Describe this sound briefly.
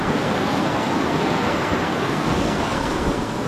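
Steady rushing wind noise buffeting the microphone.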